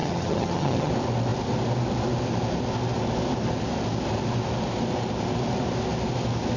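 Steady rushing air noise with a low hum, unchanging throughout: a gravity-feed automotive paint spray gun running on compressed air in a spray booth with its ventilation going.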